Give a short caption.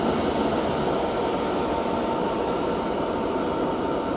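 Class 390 Pendolino electric train running through on the main line: a continuous rumble of wheels on rail with steady electric tones, slowly easing as the last coaches pass.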